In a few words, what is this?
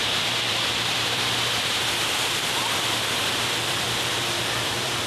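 wind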